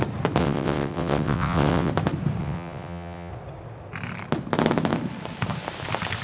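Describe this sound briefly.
Aerial fireworks bursting in a dense barrage, a near-continuous crackle of sharp reports.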